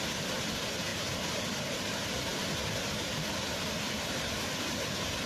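Wide curtain waterfall in heavy, muddy flow: a steady, even rush of falling water.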